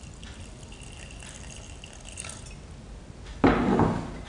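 Water poured from a jar trickling faintly into a pressure cooker of soaked chana dal. About three and a half seconds in comes a louder scrape lasting about a second as the cooker's lid is taken up from the counter.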